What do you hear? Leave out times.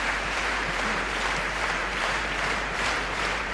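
A large concert audience applauding loudly and steadily.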